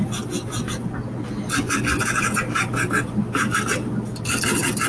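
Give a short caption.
Pencil scratching on paper in quick, short back-and-forth strokes, sketching fur lines, in several bursts with brief pauses between them.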